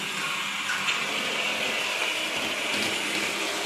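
Sound-equipped N scale Amtrak P42 model locomotive running around the track, its Digitrax sound decoder playing a steady diesel engine sound through a tiny speaker. A brief click about a second in.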